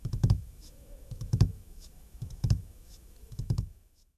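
A few short, dull knocks, roughly a second apart, over a faint hum; the sound cuts off abruptly near the end.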